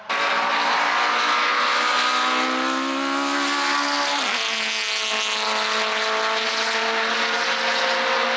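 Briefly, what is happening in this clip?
Racing car engines at full throttle on a circuit. The pitch climbs hard and breaks off at each upshift, several times over.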